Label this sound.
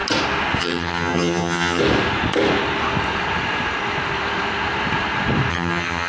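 hammer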